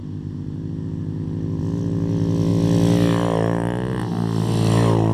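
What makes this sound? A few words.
mini bike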